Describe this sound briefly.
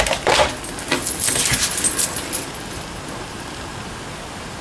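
Card stock being handled and pressed together on a tabletop.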